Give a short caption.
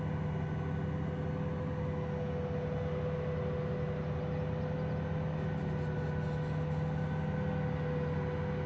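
Heavy diesel truck engine running at low speed as the rig hauling the furnace creeps closer, growing steadily louder.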